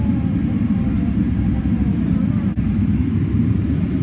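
Steady low rumble inside the cabin of a Boeing 777-300ER taxiing on the ground, the engines and airframe heard through the fuselage, with a few faint falling whines over it in the first couple of seconds.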